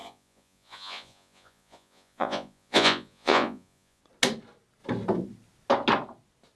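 A nail gun firing polymer nails to fasten wooden ribbands to a boat's building molds. It fires about eight sharp shots at uneven spacing, some less than half a second apart, others about a second apart.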